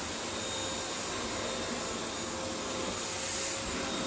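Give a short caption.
Vacuum cleaner motor running steadily, a constant rushing airflow with a steady whine.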